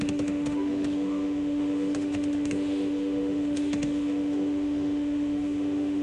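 Computer keyboard typing: three short runs of key clicks in the first half, over a steady low hum.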